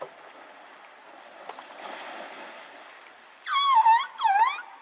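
Asian elephant splashing in a river, then giving two loud, high-pitched trumpeting calls with a bending, dipping pitch in the last second and a half, the sound of an agitated elephant throwing a tantrum.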